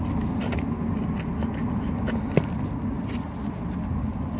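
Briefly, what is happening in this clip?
Steady low outdoor rumble throughout, with occasional faint scrapes and clicks from hands working soil while a tomato seedling is planted.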